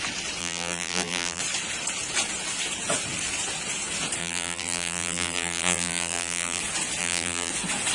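Heavy rain pouring down in a steady rush, with a few sharper hits standing out now and then.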